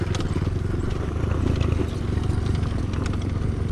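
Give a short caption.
Dirt bike engine running on a trail.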